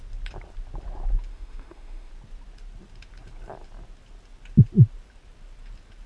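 Underwater sound through a camera housing on a speargun during a dive: scattered faint clicking and crackling with soft swishes of water movement, and two short low thumps, falling in pitch and a fraction of a second apart, about five seconds in.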